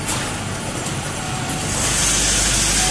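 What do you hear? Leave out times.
Automatic transformer soldering machine running.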